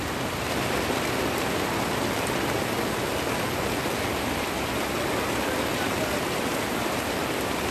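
Heavy tropical downpour falling on the umbrella overhead and the wet street, with water pouring off the umbrella's edge: a steady, dense hiss.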